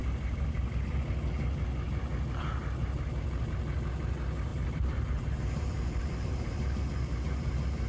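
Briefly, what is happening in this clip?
Bucket truck's engine running steadily with its PTO engaged, driving the hydraulics as the boom extends upward: a constant low rumble.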